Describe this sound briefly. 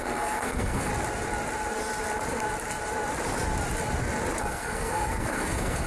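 Electric mountain bike ridden over a gravel track: tyres rumbling and rattling on the stones, wind on the microphone, and a steady whine from the bike's motor.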